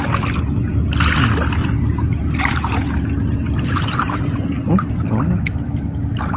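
Water splashing and trickling in soft, irregular bursts about once a second, over a steady low hum.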